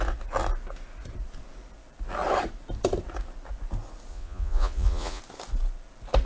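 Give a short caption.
Plastic shrink wrap being torn and peeled off a cardboard trading-card box, in short irregular rips with crinkling and rubbing of the film against the box.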